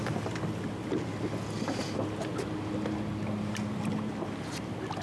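Low steady hum of a boat motor that fades in and out, under light wind and water noise, with one sharp knock just after the start and scattered small clicks and knocks from the boat and tackle while a fish is played to the net.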